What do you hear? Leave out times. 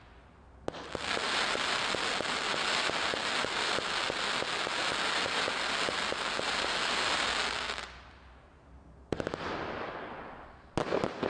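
A 67-shot consumer firework cake (Epic Fireworks VIP) firing, its shells bursting into dense crackling stars.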